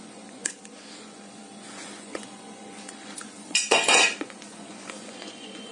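A piece of roasted multani mitti (fuller's earth clay) being bitten and chewed: a crisp crunch at the start, a few faint clicks, and a second, louder gritty crunch a little past halfway.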